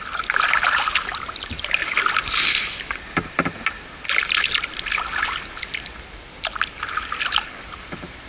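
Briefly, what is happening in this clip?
Kayak paddle strokes in calm water.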